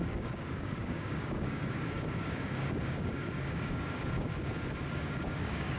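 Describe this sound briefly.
Engines of the Uber Boat 'Meteor Clipper' passenger catamaran running loud and steady as the boat pulls away and gathers speed.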